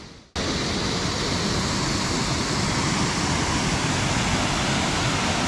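The previous sound fades out over the first half second. Then the steady rush of a waterfall cuts in suddenly and holds.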